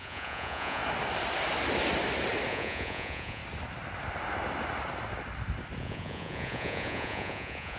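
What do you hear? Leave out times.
Small waves breaking and washing up a pebble beach.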